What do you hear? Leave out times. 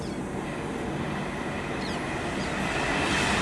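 London Overground Class 378 electric train running alongside the platform, its noise growing steadily louder.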